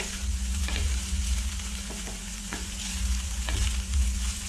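Wooden spatula stirring and scraping poha (flattened rice) in a non-stick kadhai as it fries on the stove, a few short scrapes and taps at irregular intervals over a steady low hum.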